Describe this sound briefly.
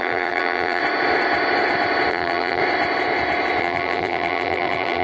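O-gauge model train's passenger cars rolling past on Lionel FasTrack, a steady running noise of wheels on the track, with the electric model locomotive close by.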